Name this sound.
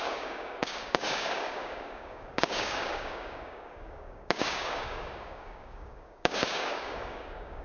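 fireworks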